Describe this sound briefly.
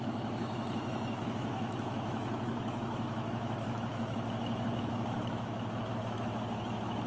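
Engine of a Northwest 80D crawler crane running steadily as it works.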